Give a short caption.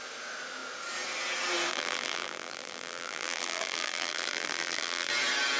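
Handheld electric power tool running against stainless steel sheet.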